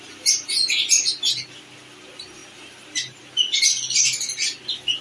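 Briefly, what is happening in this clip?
Lovebirds chirping in a cage: a string of short, sharp, high chirps.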